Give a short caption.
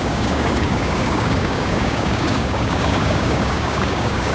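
Steady wind and sea noise, with wind rumbling on the microphone.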